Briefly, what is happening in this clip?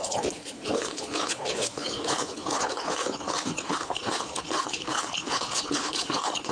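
Close-miked eating sounds of someone eating peanut sauce: a dense, unbroken run of small mouth clicks and smacks.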